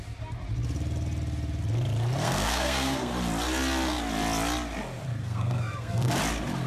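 Side-by-side UTV engine revving hard while climbing a steep rock face. Its pitch rises and falls several times over about three seconds, then drops away.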